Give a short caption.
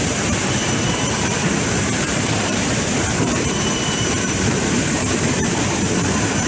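Plywood finishing-line machinery (sizer, sander and roller conveyor) running continuously: a loud, even industrial noise with a faint steady high whine.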